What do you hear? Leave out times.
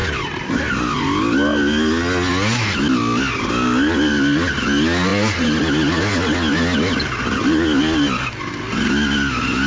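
Honda CR250R 250cc two-stroke single-cylinder dirt bike engine being ridden hard. Its pitch climbs and drops over and over as the rider accelerates, shifts and backs off the throttle.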